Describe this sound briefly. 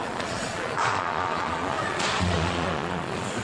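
Ice hockey play on an indoor rink.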